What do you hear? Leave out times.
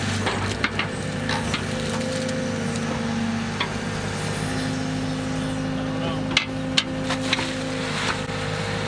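Compact excavator's diesel engine running steadily, its pitch shifting slightly under hydraulic load as the bucket digs pond muck, with a few sharp metallic knocks from the bucket and arm.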